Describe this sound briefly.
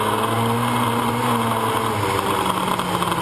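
Open-wheel formula race car's engine heard onboard, its revs rising and falling repeatedly with sudden drops in pitch at gear changes, over a steady rush of wind noise.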